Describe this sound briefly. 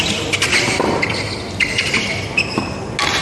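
Tennis rally on a hard court.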